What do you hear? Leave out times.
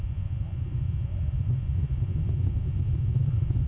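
Steady low rumble of wind buffeting the eagle nest camera's outdoor microphone.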